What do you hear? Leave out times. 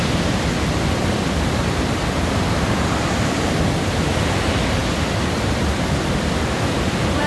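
Steady roar of a swollen river rushing in white-water falls and rapids over rocks, running high and fast.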